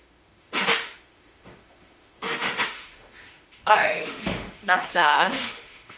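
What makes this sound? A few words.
kitchen clatter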